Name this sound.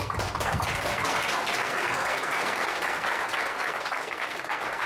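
audience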